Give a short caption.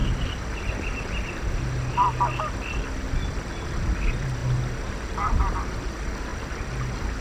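Forest ambience from a fantasy soundscape: scattered high bird chirps over a steady bed of background noise.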